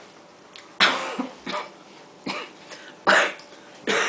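A person coughing: about five short, harsh coughs starting about a second in, spread over three seconds or so.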